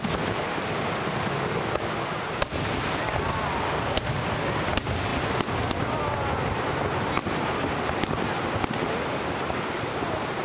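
Aerial fireworks shells bursting in a string of sharp bangs, about one a second, over a steady rushing background noise.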